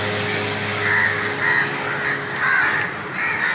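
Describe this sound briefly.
Crows cawing again and again.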